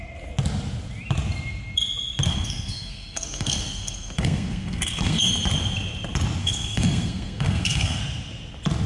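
Basketball being dribbled on an indoor court, with irregular bounces about every half-second to second. Short high sneaker squeaks come in between the bounces.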